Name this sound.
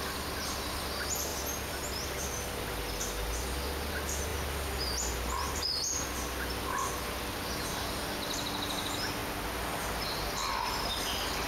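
frogs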